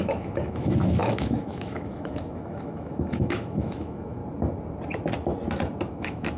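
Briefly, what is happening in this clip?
Irregular light clicks and knocks of hands handling small hard objects on a workbench, a DC magnetic contactor and its test gear.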